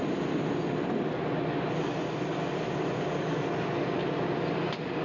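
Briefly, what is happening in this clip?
Diesel railcars' engines idling steadily close by.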